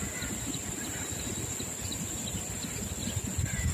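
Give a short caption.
Outdoor riverside ambience.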